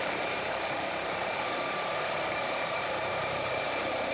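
MD 902 Explorer (NOTAR) helicopter running at full rotor speed and lifting off: a steady, loud turbine whine and rotor noise. A very high whistle on top rises slightly in the first couple of seconds.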